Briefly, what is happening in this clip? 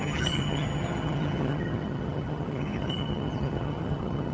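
Steady outdoor rumble of city traffic.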